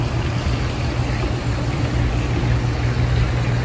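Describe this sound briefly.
A steady low hum.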